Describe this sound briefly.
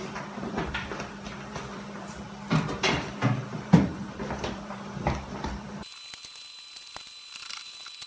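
Scattered knocks, bumps and rustles from hands working the vinyl convertible top and its rear window into place on the top frame, over a steady low hum.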